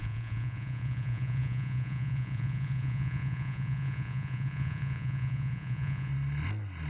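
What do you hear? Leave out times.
Junior dragster's engine, recorded on board.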